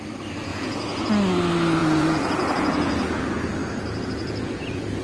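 A motor vehicle passing close by on the road: its noise swells about a second in, and its engine note drops in pitch as it goes by, then fades away.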